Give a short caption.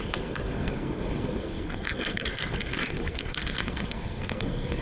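Cats crunching dry kibble from a plastic plate.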